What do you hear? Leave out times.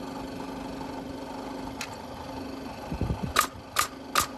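An old Coleman air compressor runs steadily.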